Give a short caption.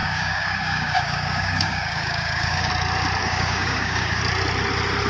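Preet 26 HP mini tractor's diesel engine running steadily as it tows a loaded trolley.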